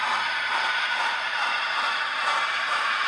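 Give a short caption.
00 gauge model trains running on the layout.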